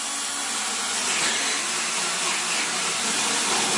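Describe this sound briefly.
Power drill with a paddle bit running steadily under load as it bores a hole.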